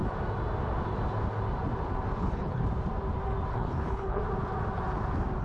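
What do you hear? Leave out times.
M2S fat-tire electric bike with a 750 W motor being ridden.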